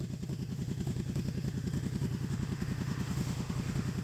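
Honda VTZ250's 250 cc liquid-cooled four-stroke V-twin idling steadily through an aftermarket silencer, an even, rapid exhaust beat.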